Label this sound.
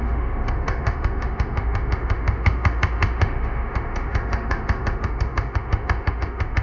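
clicks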